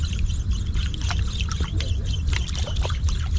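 Water splashing and lapping around a small engineless boat, with scattered short splashes and clicks over a steady low rumble.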